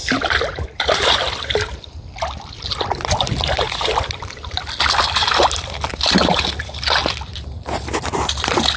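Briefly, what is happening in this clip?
A hooked 18-inch striped bass thrashing at the surface, slapping and sloshing the water in irregular splashes against the concrete edge of a canal.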